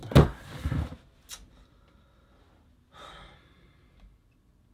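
A man lets out a loud, exasperated sigh, with a softer breath about three seconds in.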